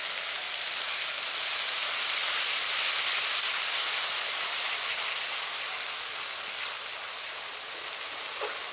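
Wet onion, ginger, garlic and tomato paste sizzling hard in hot mustard oil in a karahi as it is stirred, a loud steady hiss that eases slightly toward the end.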